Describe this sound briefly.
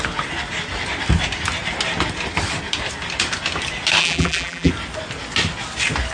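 French bulldog panting hard from overheating.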